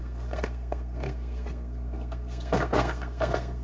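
Cardboard product boxes being handled on a table: scattered light taps and scrapes, with a cluster of sharper knocks about three seconds in, over a low steady hum.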